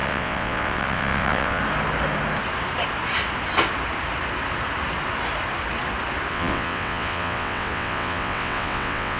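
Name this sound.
traffic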